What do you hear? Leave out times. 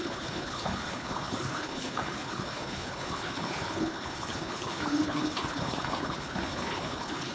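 Stew simmering and bubbling in an aluminium pot on a gas stove while it is stirred with a plastic spatula, with a few faint clicks.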